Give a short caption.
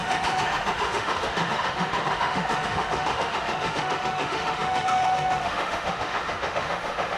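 Norwegian Railways Class 21C steam locomotive No.376 passing under steam, its exhaust beating fast and steady.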